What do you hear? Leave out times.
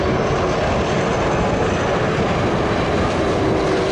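Airbus A330 jet airliner on final approach passing close by, its engines a loud, steady rush with a whine that drifts down in pitch as it goes past.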